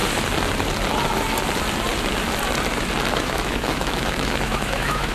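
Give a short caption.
Heavy rain falling steadily on wet paving stones, a dense, even patter of drops, with a faint steady low hum underneath.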